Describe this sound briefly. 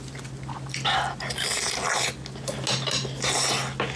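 Close-miked eating.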